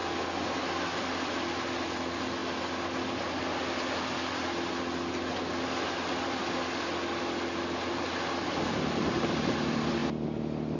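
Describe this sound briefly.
Steady drone of a Nordhavn 40 motorboat's diesel engine heard on deck under way, over a rush of wind and sea.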